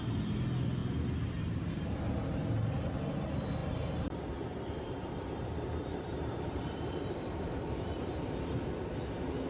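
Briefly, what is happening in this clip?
Busy roadside ambience.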